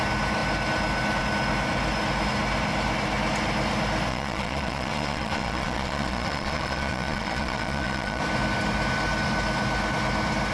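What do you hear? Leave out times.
Diesel passenger train standing at a level crossing with its engines idling: a steady low hum with a thin, steady whine above it.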